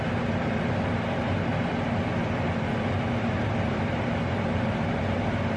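Steady background noise: an even, unchanging whir with a low hum underneath.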